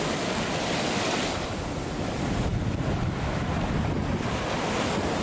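Ocean surf breaking and washing over shoreline rocks and sand, a steady rush of water, with wind rumbling on the microphone.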